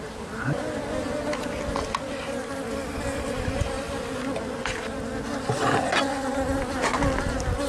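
A freshly hived swarm of Japanese honeybees humming steadily inside a wooden hive box, an even buzz on one low pitch. A few sharp clicks of handling come through it, and the sound cuts off abruptly near the end.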